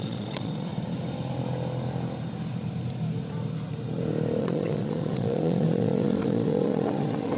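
A motor engine running steadily, getting louder from about halfway through, with a few light clicks and a short high chirp near the end.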